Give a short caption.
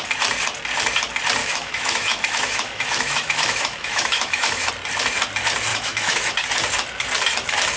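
Squeeze-dynamo flashlights clamped to an oscillating lever, their geared dynamos whirring with fast, even clicking as the lever's swing pumps their handles.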